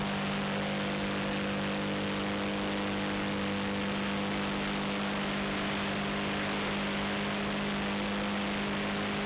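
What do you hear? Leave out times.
Quarter-scale RC Piper J3 Cub's engine and propeller droning steadily in flight, heard from an onboard camera under the wing, with heavy wind rush over the microphone. The engine note steps slightly in pitch a few times.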